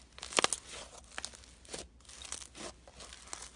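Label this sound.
slime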